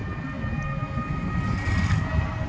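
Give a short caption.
Battery e-rickshaw (toto) riding over a road bridge: a steady low rumble of wheels and body.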